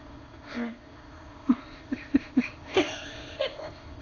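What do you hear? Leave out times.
A woman laughing in short, breathy bursts.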